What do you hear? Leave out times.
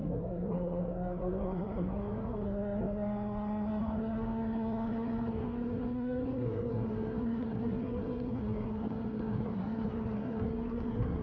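Track motorcycle engine under way: its note sags through a corner.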